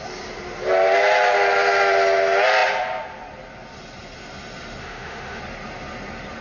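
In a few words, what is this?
steam whistle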